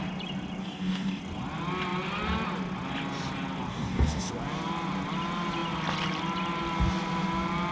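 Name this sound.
motor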